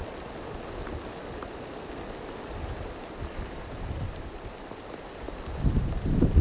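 Heavy rain falling as a steady, even hiss. About six seconds in, gusts of wind start buffeting the phone's microphone with a louder low rumble.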